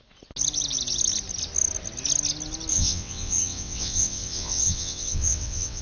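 Insects chirping in a steady run of high, pulsing chirps with bursts of fast trills, coming in about half a second in. A few faint low thumps sit underneath.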